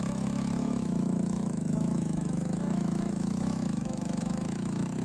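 Small step-through motorcycle engine running steadily at low speed as the bike, laden with oil palm fruit bunches, crawls through deep mud close by.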